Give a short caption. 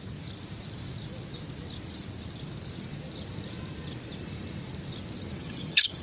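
Black francolin calling.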